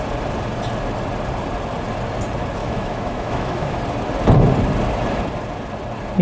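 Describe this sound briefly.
Steady hum of room noise in a lecture room.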